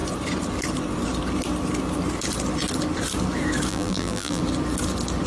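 A long-haired cat biting and chewing a raw green leaf: faint, irregular crisp crunches and snaps.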